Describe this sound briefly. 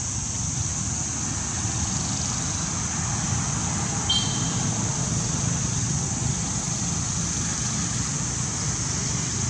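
Steady outdoor background noise: a low rumble under a constant high-pitched hiss.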